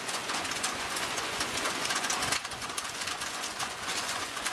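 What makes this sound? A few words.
dove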